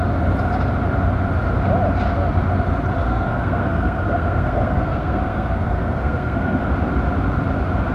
Maribor, Slovenia - one square meter: holes in the wall
holes is the concrete wall that forms one border of our recording space add their own resonance to the soundscape. all recordings on this spot were made within a few square meters' radius.
28 August 2012, ~15:00